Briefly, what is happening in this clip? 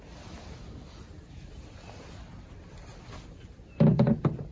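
Plastic fridge-vent parts on a motorhome's side wall being handled: the winter cover is worked out of the vent frame and the slatted grille is fitted in its place, making short plastic knocks, clicks and rattles.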